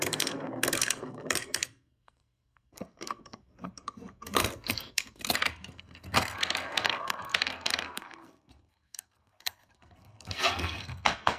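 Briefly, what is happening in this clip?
Glass marbles rolling and clattering down a wavy-grooved wooden slope, with sharp clicks as they knock together. The rolling comes in several runs.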